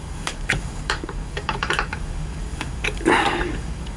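Sharp, irregular clicks and cracks from a wrist joint cracking as it turns a large screw by hand with a pocket-tool driver bit. A brief, louder rush of sound comes a little over three seconds in.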